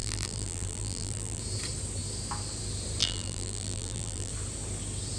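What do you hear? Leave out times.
Outdoor summer ambience: insects calling in short repeated pulse groups, high in pitch, over a steady low hum.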